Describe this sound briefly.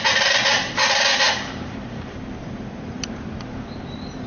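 Chachalaca calling.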